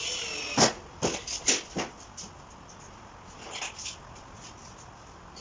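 Hand-work noises on the cage roof: a faint squeaky whine, then a loud sharp click about half a second in, followed by a few lighter clicks and taps.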